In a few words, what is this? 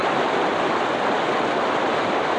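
river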